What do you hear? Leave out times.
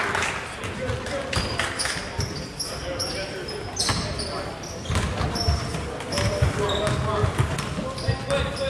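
Basketball game on a hardwood gym floor: the ball being dribbled and bounced, short high sneaker squeaks, and players and spectators calling out indistinctly, all echoing in the hall.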